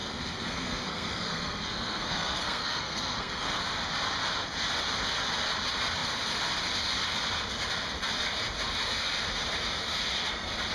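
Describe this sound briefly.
Mixed freight train rolling past behind an electric locomotive.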